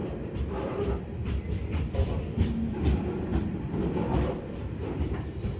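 Freight train of covered hopper wagons rolling past close by: a steady low rumble of wheels on the rails, with repeated sharp clacks.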